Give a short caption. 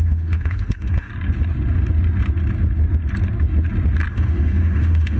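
Steady, loud low rumble of wind and road vibration picked up by a seat-post-mounted GoPro Hero 2 in its housing on a moving bicycle, with small knocks from bumps in the pavement throughout.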